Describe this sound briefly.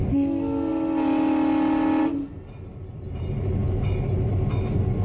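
Soo Line FP7 locomotive's air horn, heard from inside the cab, sounded for a road crossing.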